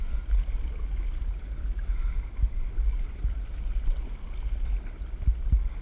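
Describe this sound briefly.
Paddling an Ocean Kayak Prowler Elite 4.5 sit-on-top kayak on calm sea: the paddle blades dip and water trickles and drips off them along the hull.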